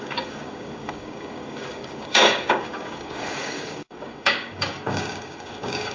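Scattered clunks and knocks of the heavy cast bandsaw table being handled on its tilting trunnion, with one sharp, ringing metal knock about two and a half seconds in and a smaller one about two seconds later.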